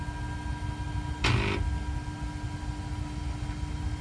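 Flashforge Creator Pro 3D printer's stepper motors whining steadily as the print head travels. About one and a half seconds in there is a brief, loud burst of noise as the head stutters and skips, a fault the owner guesses is a bad stepper motor wire.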